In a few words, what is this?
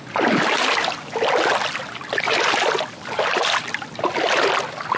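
water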